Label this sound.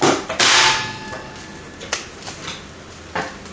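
circuit breaker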